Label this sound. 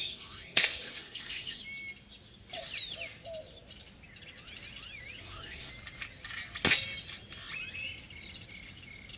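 sword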